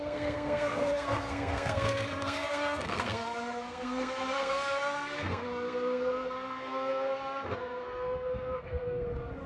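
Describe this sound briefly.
Formula 1 race car engine running at high revs, climbing in pitch through several quick upshifts.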